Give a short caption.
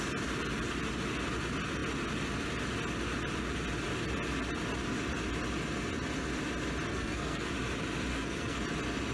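Cobbler's shoe finishing machine running steadily: the motor and spinning wheels make a constant loud whir.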